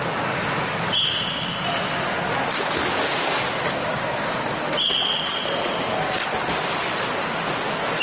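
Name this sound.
whistle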